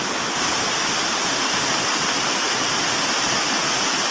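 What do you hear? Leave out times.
Small waterfall pouring over rocks into a pool.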